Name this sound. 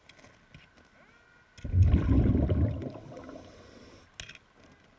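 scuba bubbles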